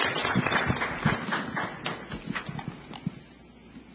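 Audience applauding, the claps thinning out and dying away over the last second or so.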